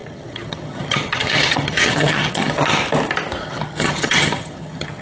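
Power-supply cables and their plastic connectors being handled: a run of light clicks and rustles starting about a second in and dying away after about four seconds.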